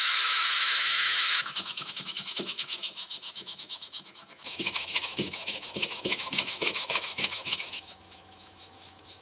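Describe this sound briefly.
A brass wire wheel spinning in a handheld drill scrubs rust and grime off cast-iron lathe parts: a steady high scratching over a faint motor whine, its tone shifting each time the wheel is moved or pressed harder.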